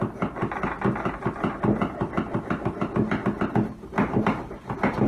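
Bassoon reed tip profiler at work: its blade carriage is swept rapidly back and forth over the cane, shaving it in short scraping strokes at about five a second. The sound is the reed's tip being thinned down to playing thickness.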